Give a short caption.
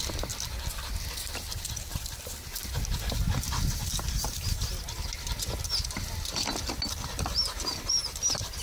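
Podenco canario hunting dogs scrabbling among loose rocks as they nose into a rabbit's hiding place: scattered clicks and knocks of paws and stones, with dog panting and a low rumble that comes and goes.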